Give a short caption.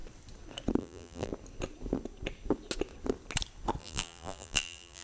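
Close-miked biting and chewing of a chocolate-coated snack: a stream of irregular crisp snaps and mouth sounds.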